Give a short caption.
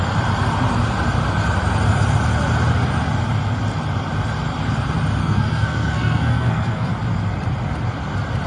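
Road traffic going by close at hand, a truck among it.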